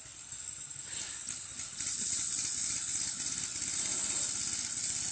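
Small gas engine of a kids' go-kart running as the kart drives around, growing louder about two seconds in.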